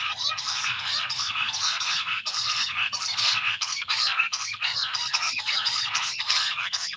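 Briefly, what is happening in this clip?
Jungle bush quails calling.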